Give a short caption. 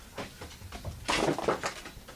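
Trading cards being handled on a table.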